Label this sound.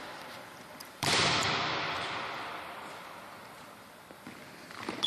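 basketball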